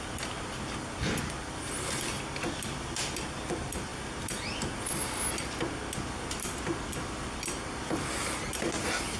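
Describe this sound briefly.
Hydraulic floor jack's pump lever worked by hand.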